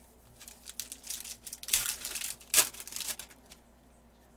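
Foil trading-card pack wrapper being torn open and crinkled, with clicking and rustling as the cards are handled; the crackling stops about three and a half seconds in.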